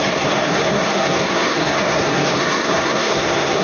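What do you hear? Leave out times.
Thompson boring bar running under power, its tool tip making a dry cut down the cylinder bore of a Mitsubishi L200 engine block. A steady, loud machine drone with a constant high whine over it, unchanged throughout.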